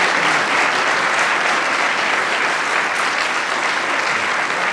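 Audience applauding steadily, a continuous dense clapping.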